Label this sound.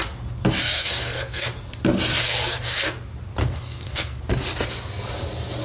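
plastering knife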